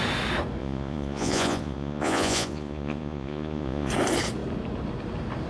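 A person slurping jjajangmyeon (yuni jjajang) noodles: one slurp lasting about a second, then three short, sharp slurps about one and a half, two and a half and four seconds in.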